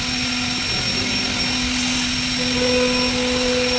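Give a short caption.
CNC router spindle running, its bit carving a wooden door panel.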